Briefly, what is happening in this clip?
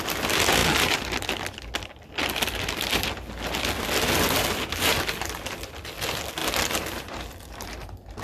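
White plastic poly mailer bag crinkling and rustling in irregular bursts as it is opened and handled.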